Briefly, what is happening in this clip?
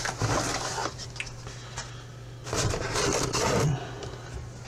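Packaging being handled in a cardboard box.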